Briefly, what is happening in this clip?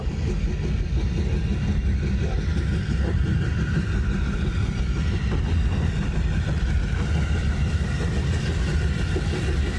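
A steam-hauled train approaching and growing steadily louder.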